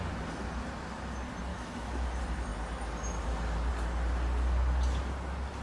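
Low rumble of road traffic, swelling as a vehicle passes about three and a half to four and a half seconds in.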